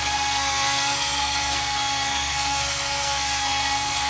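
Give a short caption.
Cordless Milwaukee oscillating multi-tool running steadily with a grout-removal blade, making a high whine as the blade cuts out soft, day-old grout between floor tiles.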